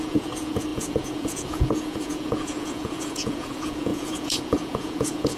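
Felt-tip marker writing on a clear plastic card holder: faint scratchy strokes and small clicks of plastic being handled, the sharpest click a little over four seconds in. A steady faint hum runs underneath.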